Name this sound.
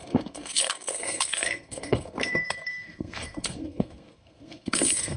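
footsteps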